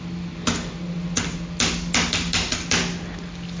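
Computer keyboard keys clicking as the space bar is tapped repeatedly, about seven sharp clicks roughly a third to half a second apart.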